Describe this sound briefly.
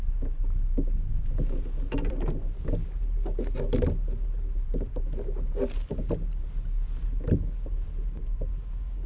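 Water lapping and slapping against the hull of an anchored plastic kayak, with a few sharp knocks, over a steady low wind rumble on the microphone.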